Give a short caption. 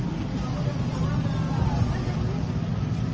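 A steady low rumble of background noise with faint voices in it.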